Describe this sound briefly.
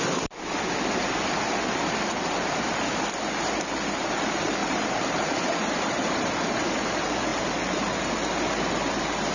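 Shallow rocky mountain stream rushing and splashing over boulders and small cascades, a steady rush of water.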